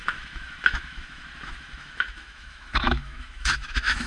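A small camera being handled: scattered clicks, then louder knocks and rubbing against the microphone from about three seconds in as a hand grips it, over a steady low rumble.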